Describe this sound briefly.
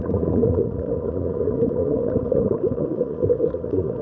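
Underwater ambience picked up by a camera in a waterproof housing: a steady, muffled rumble with gurgling water, and a faint steady hum running through it.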